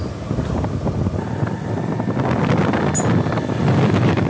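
Wind buffeting the microphone of a rider on a moving scooter, with vehicle noise underneath.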